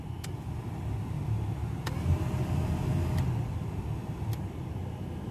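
A newly installed replacement blower motor in a 1997–2004 Chevrolet Malibu's heater system runs as the fan-speed knob is stepped up through the speeds and back down. The air rush and a faint motor whine rise to their loudest about two and a half seconds in, then ease off, with a click at each knob step. The new motor works at every fan speed, which shows the old motor, not the resistor, was the fault.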